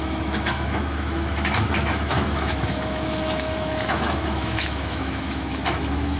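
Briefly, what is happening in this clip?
Komatsu PC130F hydraulic excavator working, its diesel engine running steadily with a shifting hydraulic whine, while the bucket shoves through tree roots and stumps with repeated cracking, snapping and knocking of wood.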